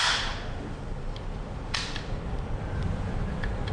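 Handling noise from a plastic travel plug adapter being fiddled with: a brief rustle at the start, one sharp click about two seconds in, and a few faint clicks after it.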